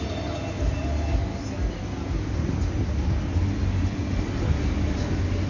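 Steady low rumble with indistinct background voices, a continuous ambient din with no distinct events.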